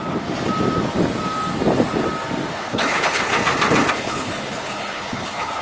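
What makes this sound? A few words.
reversing alarm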